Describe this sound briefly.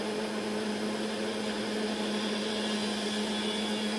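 Electric blender running steadily at full speed, blending pancake batter of oats, egg, milk and banana: an even whirring rush over a constant motor hum.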